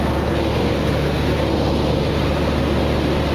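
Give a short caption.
Steady drone of a single-engine propeller plane's engine and propeller, heard inside the cockpit during a descent.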